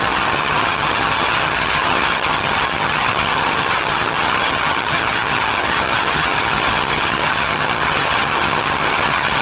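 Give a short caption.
Steady rush of falling water.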